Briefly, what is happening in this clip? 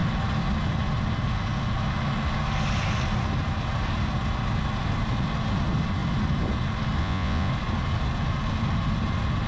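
Sur Ron Light Bee electric dirt bike under way.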